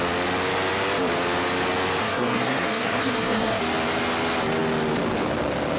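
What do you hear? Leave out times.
Sport motorcycle engine at high revs lapping a race track, its pitch climbing again and again and dropping sharply at each upshift, sliding down under braking into corners. A constant rush of wind runs under it.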